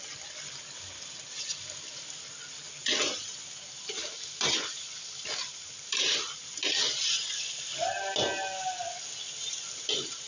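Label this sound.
spatula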